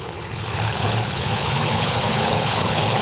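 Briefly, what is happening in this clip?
Several demolition derby cars' engines revving hard at once, their pitches climbing and falling over one another as the cars push and ram each other on a dirt track.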